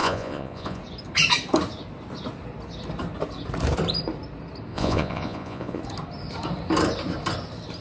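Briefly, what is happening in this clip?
Canary moving about at its nest in a wire cage: irregular fluttering wings and rustling in the nest, with a few short high chirps.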